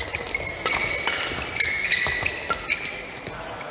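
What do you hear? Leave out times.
Badminton rally.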